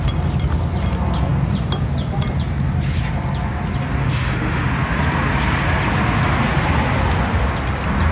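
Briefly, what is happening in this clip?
Soft wet squelching of raw fish pieces being rubbed with seasoning by hand in a bowl. Many short high chirps repeat in the background over a steady low hum.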